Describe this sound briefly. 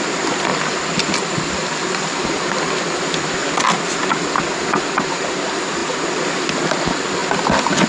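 Steady high-pitched drone of forest insects.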